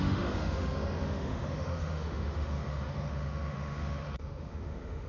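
Street traffic: a motor vehicle passing, its engine note falling in pitch as it goes by, over a steady low rumble. The background changes abruptly about four seconds in.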